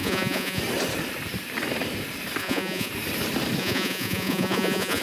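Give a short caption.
YT Jeffsy 27 mountain bike ridden fast down a dirt trail: a steady rush of tyres rolling on dirt and leaves, with wind on the microphone and a few sharp knocks and rattles from the bike over bumps.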